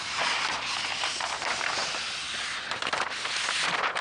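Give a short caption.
Paint protection film having its backing liner peeled off and handled: faint crinkling and crackling of thin plastic film, with scattered sharp clicks.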